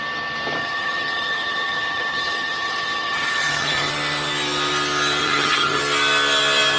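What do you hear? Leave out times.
Table saw running with a steady motor whine.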